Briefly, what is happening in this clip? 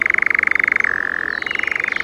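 European nightjar churring.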